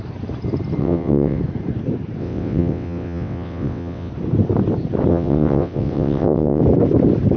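Wind buffeting an outdoor microphone in uneven gusts, strongest about six and a half seconds in.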